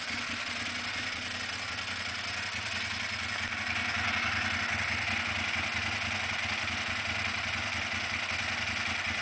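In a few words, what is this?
motorcycle engine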